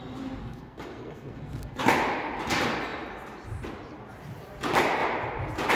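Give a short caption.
A squash rally.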